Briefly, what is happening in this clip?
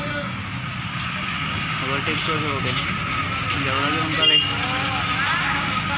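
Steady low rumble of a moving bus heard from inside the cabin, with people's voices talking over it at intervals.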